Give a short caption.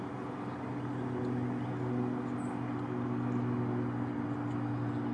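A motor running steadily, a low droning hum whose pitch drifts slightly, with a couple of faint high chirps.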